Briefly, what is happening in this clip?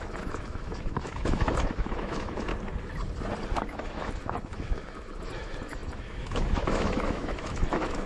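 Mountain bike riding down rough off-road singletrack. The tyres roll over dirt and roots, and the bike rattles and knocks irregularly over the bumps.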